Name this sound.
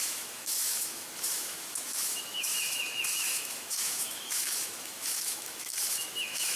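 footsteps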